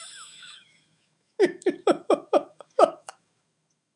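A man laughing: a breathy huff at the start, then a run of about seven quick 'ha' bursts, roughly four a second, lasting about a second and a half.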